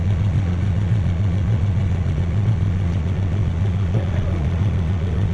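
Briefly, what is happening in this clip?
Bugatti Veyron's W16 engine idling, a loud, steady low hum that does not change pitch.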